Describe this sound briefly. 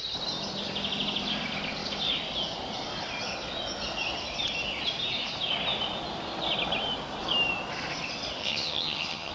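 Outdoor birdsong: many short chirps and twitters from small birds.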